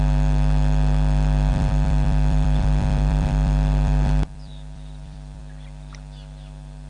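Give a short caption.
Electrical mains hum in the camera's audio feed: a loud, steady buzz with many overtones that swells and steps in level.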